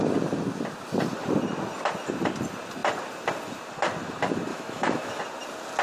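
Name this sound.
strand pusher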